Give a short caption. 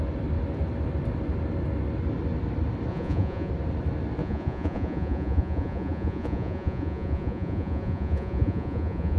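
Steady cabin noise of a jetBlue Airbus A320 climbing after takeoff, heard from a window seat beside its IAE V2500 turbofan: a loud, even engine and airflow noise with most of the weight low down, and a few steady humming tones on top.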